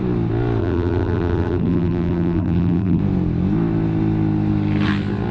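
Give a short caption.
Suzuki GSX-R150's single-cylinder four-stroke engine running loud through a WRX GP5K1 full-system aftermarket exhaust while riding. It revs up through the gears in repeated rising sweeps, each cut off by a gear change, and falls in pitch when the throttle eases off.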